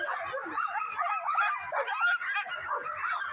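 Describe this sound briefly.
A team of harnessed sled dogs yipping, barking and whining over one another in a dense, continuous chorus, the excited noise of dogs held at a race start.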